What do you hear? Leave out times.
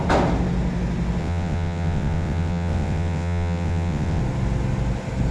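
Heavy diesel engine running steadily with a deep, even hum, under lifting work on a shipping container.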